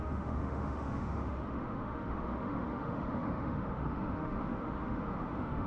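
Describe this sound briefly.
Car travelling on a highway: steady road and engine noise.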